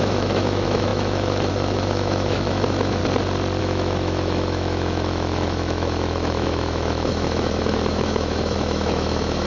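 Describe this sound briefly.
Motorcycle engine running on the road, with wind and tyre noise.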